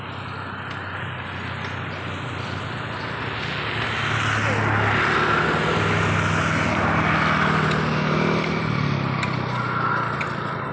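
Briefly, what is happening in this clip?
A motor vehicle going by.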